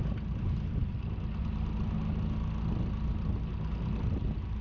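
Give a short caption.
Small fishing boat's engine running with a steady low drone.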